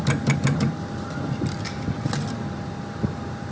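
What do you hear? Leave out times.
Light clicks and taps of enamelled copper winding wire being pushed into the slots of an electric motor stator.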